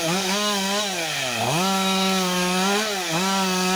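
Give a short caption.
Husqvarna 562XP two-stroke chainsaw at high revs, cutting branches off a broken fallen tree, its engine pitch dipping under load and recovering again and again.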